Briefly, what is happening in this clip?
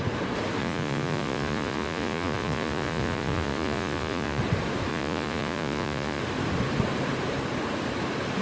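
Fast-running water rushing and churning in a steady, unbroken flow, foaming white over a shallow step.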